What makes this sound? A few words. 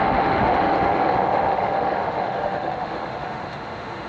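diesel engine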